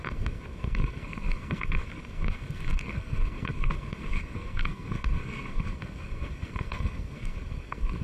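Footsteps crunching on dry fallen leaves along a dirt trail, a regular walking rhythm, over a low rumble of the body-worn camera's handling noise.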